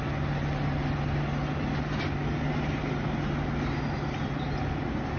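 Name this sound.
car engine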